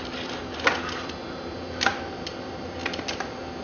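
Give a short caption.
Boston Dynamics SpotMini quadruped robot's electric motors humming and whirring steadily while it walks and works the door handle, with scattered sharp clicks and knocks from its feet and from the door.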